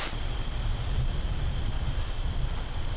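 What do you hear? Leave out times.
Footsteps swishing through tall grass and brush, with insects trilling steadily in the background.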